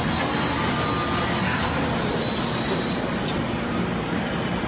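Steady low machine hum with a few faint clicks, and a thin high whine that stops about three seconds in.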